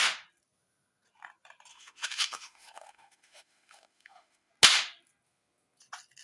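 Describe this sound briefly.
Latex balloons popping one at a time.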